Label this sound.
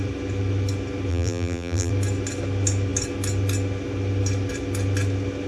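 3D printer fan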